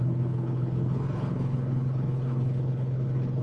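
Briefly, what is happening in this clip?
A 1955 gasser's engine heard from inside the cabin while driving, running at a steady pitch that shifts a few times.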